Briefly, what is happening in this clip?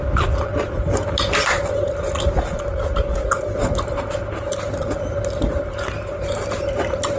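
A person chewing and eating with his fingers: soft wet mouth clicks and smacks, with fingers picking at chilli-crusted grilled fish on a metal plate. A faint steady hum runs underneath.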